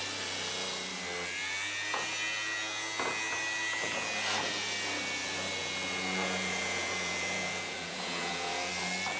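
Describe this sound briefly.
Ryobi random orbit sander running on a wooden table top, doing a final pass with 220-grit paper. Its steady motor whine wavers slightly in pitch as it is pushed across the wood, with a few light knocks.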